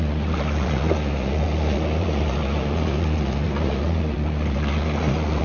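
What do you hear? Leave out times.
Waves washing against shoreline rocks over a steady low drone of a boat engine running at constant speed, with a few faint clicks from handling tackle.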